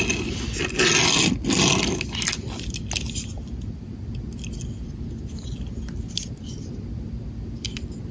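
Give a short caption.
Hot Wheels Turtoshell die-cast toy car (metal base, plastic body) scraping and rustling as it is rolled and handled on a wooden tabletop.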